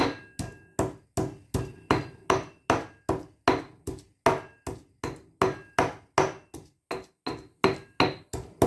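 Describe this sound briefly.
Stone pestle pounding in a stone mortar, crushing a soft yellow ingredient to a mash.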